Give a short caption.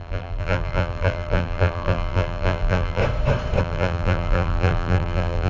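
Union Pacific 844, a 4-8-4 steam locomotive, approaching and passing close by: steam hiss and rail rumble growing louder.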